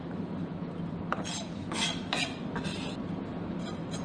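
A steel kitchen knife and spoon clinking and scraping against a ceramic bowl and wooden cutting board as chopped parsley is added to a dipping sauce. Several separate short strikes and scrapes sound over a steady low hum.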